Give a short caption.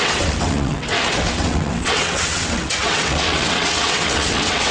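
Coin pusher machine running.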